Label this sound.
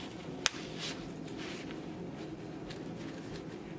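snap fastener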